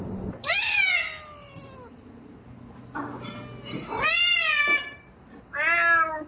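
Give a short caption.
Cat meowing over and over in long drawn-out calls, a cat calling for a mate.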